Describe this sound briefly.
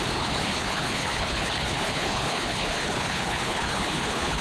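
Mountain valley stream rushing steadily.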